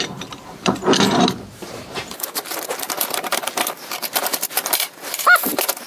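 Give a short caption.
Metal tools and parts clinking, knocking and scraping as a bearing puller is worked on a Yamaha 701 two-stroke crankshaft to pull off its big-end bearing.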